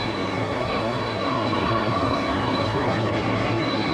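Airbus A300 airliner's jet engines running at low taxi power, a steady whine of several held high tones over a low rumble, slightly louder about one and a half seconds in.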